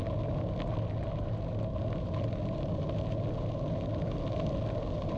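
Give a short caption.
Steady, loud rumble of riding noise: wind buffeting the camera microphone, mixed with rolling noise from the bike.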